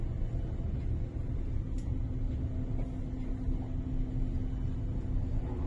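An MTR Tuen Ma line IKK-Train running, heard from inside the carriage as a steady low rumble. A steady hum comes in about one and a half seconds in.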